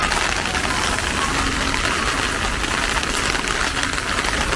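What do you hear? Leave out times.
Steady rain falling, a continuous patter of raindrops.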